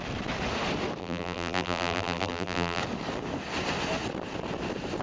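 Steady rushing noise with a low rumble: wind buffeting the microphone over the running noise of a Furka steam rack railway train on the move.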